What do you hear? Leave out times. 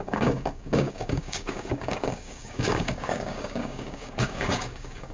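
Handling of a cardboard trading-card box and its cards: irregular sharp clicks and taps with short bursts of rustling as the box is opened and its contents are moved about.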